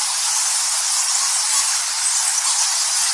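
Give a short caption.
Bats chittering: a steady, high-pitched stream of rapid squeaks with a hissy edge, without a break.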